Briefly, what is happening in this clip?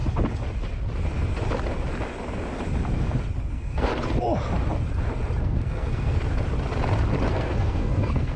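Mountain bike running fast down a dirt trail: heavy wind rumble on the microphone, tyre noise and frequent clattering knocks from the bike over rough ground.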